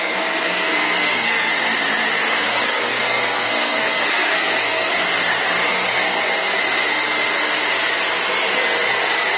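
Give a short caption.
Dyson Big Ball Animal vacuum cleaner running steadily while it is pushed over a rug: a constant rush of air with a high motor whine.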